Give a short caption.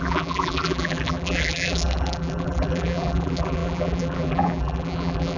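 A torque converter is pulled off a Ford 10R80 automatic transmission's input shaft, and transmission fluid runs and splashes out of the bellhousing over a steady noisy background. There are a few scattered clicks of metal on metal.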